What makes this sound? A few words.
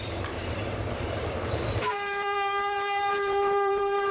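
train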